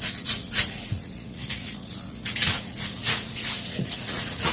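Broccoli being cut apart with a knife on a bamboo cutting board: faint, irregular crisp snaps and taps as the blade goes through the florets and stalk and meets the board.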